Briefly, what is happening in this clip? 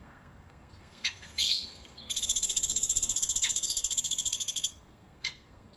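Woodpecker calling.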